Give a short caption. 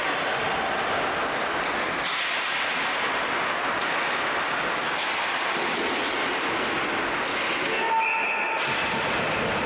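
Ice hockey game sound: a steady hiss of skates on the ice with occasional knocks of puck and sticks.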